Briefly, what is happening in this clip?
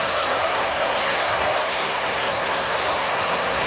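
John Deere 6110 tractor's diesel engine running steadily while the International Harvester 440 small square baler it tows works, baling straw.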